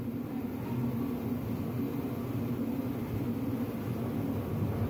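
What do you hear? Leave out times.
Servo-motor veneer peeling lathe with clipper running as it peels a log into veneer: a loud, steady mechanical drone.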